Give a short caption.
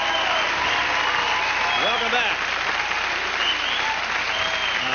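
Studio audience applauding and cheering, with whoops and shouts over the clapping.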